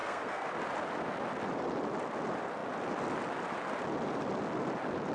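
Steady rushing noise of strong wind on the microphone mixed with breaking surf.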